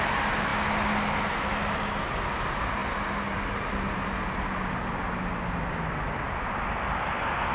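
Jet engine noise from a Boeing 767-300F freighter landing and rolling out: a steady wash of sound with a low hum that sags slightly in pitch midway, growing louder near the end.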